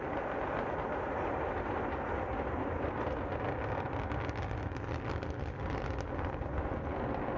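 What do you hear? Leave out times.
Antares rocket's two AJ26 first-stage engines heard from about two miles away during ascent: a loud, steady rumble with a rapid crackle.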